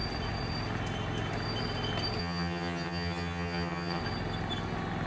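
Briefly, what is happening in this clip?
Petrol engine of a 7.25-inch gauge miniature Victorian Railways T Class locomotive running steadily as it hauls a ride-on train along the track.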